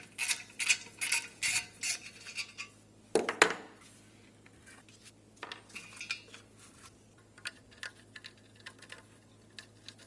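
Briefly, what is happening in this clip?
Hand tools on a rusty catalytic converter's heat shields and band clamp.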